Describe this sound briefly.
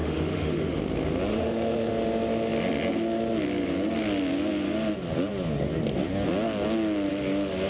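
Motocross bike engine heard close up from the rider's helmet camera during a race, revving continuously up and down with throttle and gear changes.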